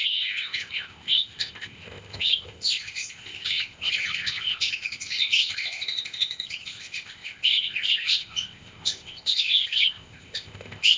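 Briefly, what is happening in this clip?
A flock of budgerigars chattering and warbling: a dense stream of high chirps and squeaks with a few short lulls.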